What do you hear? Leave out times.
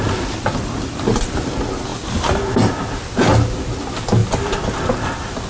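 Sheet-metal cover of a Qinsi QS-5100 reflow oven being lifted off and handled by hand: a string of irregular metallic knocks and clicks with rustling handling between them.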